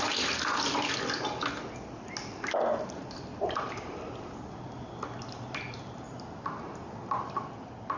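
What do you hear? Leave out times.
Water poured from a glass measuring cup into the pocket of a new leather softball glove, splashing and running off into a plastic bucket, the soaking step of a hot-water glove break-in.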